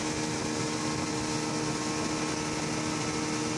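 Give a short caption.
A motorboat running steadily at speed, heard from on board: a constant engine hum with several steady tones, over the rushing hiss of water spraying off the hull.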